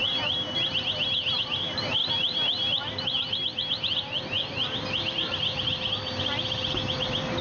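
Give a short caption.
Fire-scene ambience: a steady engine drone under repeated trains of rapid, high-pitched chirping.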